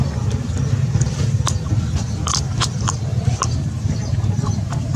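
Puppy chewing and biting on a piece of food, with several sharp crunching snaps in the middle, over a steady low hum.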